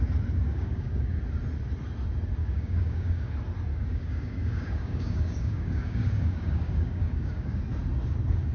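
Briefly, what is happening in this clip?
Double-stack intermodal freight cars rolling past: a steady low rumble of steel wheels on rail, with a few brief sharper knocks.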